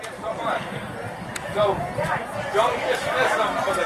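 People talking in a group: conversational speech and chatter, with a few brief clicks.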